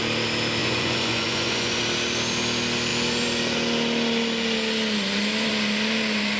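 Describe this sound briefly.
Super stock pulling tractor's turbocharged diesel engine running at the starting line at steady revs, with a thin whine that climbs slowly in pitch.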